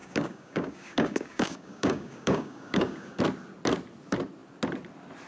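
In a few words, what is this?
plastic block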